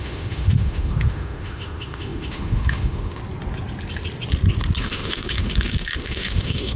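A few sharp taps and cracks as eggs are broken into a tray of flour-coated fish.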